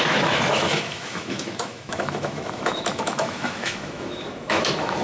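Handling noise from a handheld camera carried while walking: rustling and small clicks, with two louder rushes of noise, one just after the start and one about four and a half seconds in.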